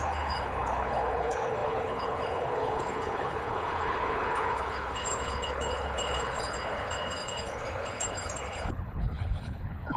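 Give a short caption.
Light chimes ringing irregularly over steady background noise.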